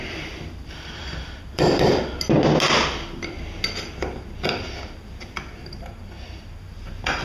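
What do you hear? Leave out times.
Brass hammer striking a steel punch to drive the rear ball bearing out of a Grasshopper 721D alternator housing.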